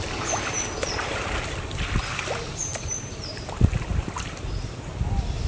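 Pond water sloshing and splashing as a man wades chest-deep and gropes underwater with his hands, with irregular soft thuds of water against his body.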